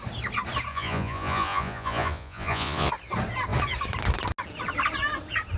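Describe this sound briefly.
A flock of Cornish cross broiler chickens clucking and chirping in many short, overlapping calls while they feed.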